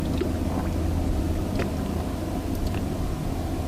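Steady low hum around a small fishing boat, with a few faint clicks as the bait is slowly reeled in.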